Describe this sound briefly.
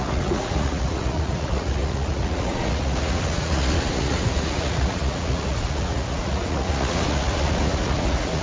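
Sea water rushing and churning white along the hull of a moving cruise ship, a steady wash that swells a couple of times, with wind buffeting the microphone.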